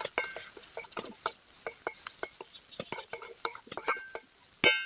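Flat metal spatula scraping and tapping against an iron kadai while stirring onions and garlic: a run of light clinks and scrapes, with one louder ringing metallic clink near the end.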